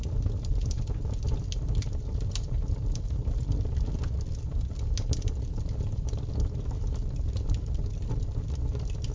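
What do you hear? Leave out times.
Wood campfire burning, with frequent irregular sharp crackles and pops over a steady low rumble of flames.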